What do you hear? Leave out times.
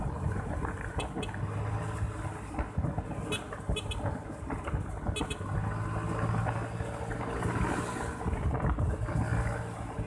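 Riding noise from a moving Yamaha Mio Sporty scooter: its small single-cylinder engine running, mixed with wind rush and road noise.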